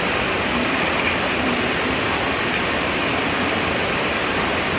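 Steady, even hiss of background noise, with no distinct knife chops standing out.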